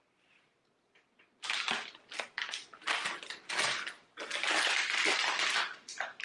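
Foil snack bag crinkling loudly in someone's hands, starting about one and a half seconds in and going on in dense, irregular crackles.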